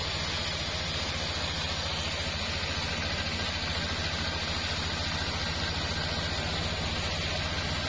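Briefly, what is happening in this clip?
A bandsaw mill running steadily, its engine driving the band blade as it saws lengthwise through a sengon log.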